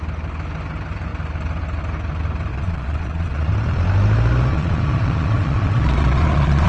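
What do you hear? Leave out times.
Diesel tractor engine idling.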